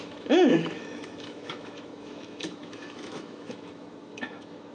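A short hummed "mm" of enjoyment with a rising-then-falling pitch about half a second in, followed by faint, scattered small clicks of chewing and a fork on fried food.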